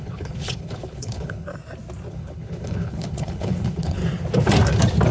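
Golf cart driving over rough woodland ground: a low rumble with irregular rattling knocks as it bounces, louder about four and a half seconds in.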